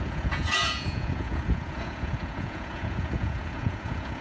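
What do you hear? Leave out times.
Engine of a well-drilling rig running steadily with an uneven low rumble, while plastic casing pipe is lowered into the borehole.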